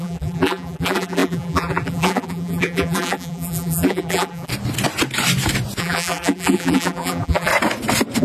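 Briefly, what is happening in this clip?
Metal cat-food tins being set down on shelves and slid into rows against one another: many quick clinks and knocks with scraping between them, over a steady low hum.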